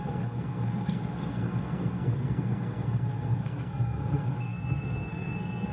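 ZMR 5860 BGA rework station running, its blowers and fans giving a steady hum with a thin whine held throughout. About four and a half seconds in, the station's buzzer starts a steady high beep: the desoldering profile has finished and the processor is ready to be lifted off.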